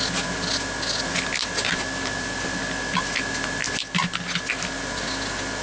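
Felt-tip marker scratching lightly on paper, then a string of sharp plastic clicks and taps as the blue jumbo marker is put down and a red one picked up, over a faint steady hum.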